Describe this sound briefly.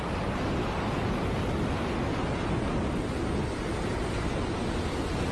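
Steady rushing noise of air in high-speed flight, with no distinct engine tone.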